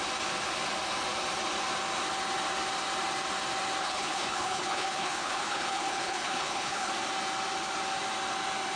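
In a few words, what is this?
cooling fan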